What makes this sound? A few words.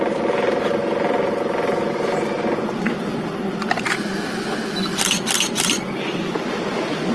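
camera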